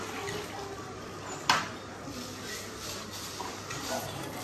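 Low background noise of a street-food stall with faint voices, and one sharp clack of a kitchen utensil about two seconds in.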